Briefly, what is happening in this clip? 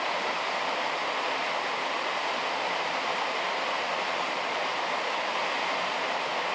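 Small waterfall cascading over stepped rock ledges: a steady, even rush of falling water.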